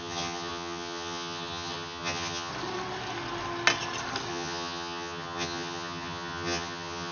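Jumbo tiger shrimp sizzling in butter in a stainless steel sauté pan, stirred with a metal spoon that clinks against the pan several times, the loudest clink about halfway through.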